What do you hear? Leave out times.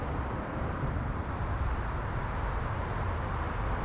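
Steady road noise of a car driving.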